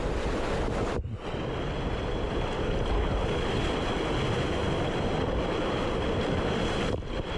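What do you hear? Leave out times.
Fast-flowing water churning and splashing in a wild-river water slide channel, loud and close to the microphone, with a sound that changes abruptly several times.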